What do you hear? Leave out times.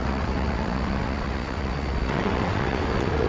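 Steady low rumbling background noise with no distinct events.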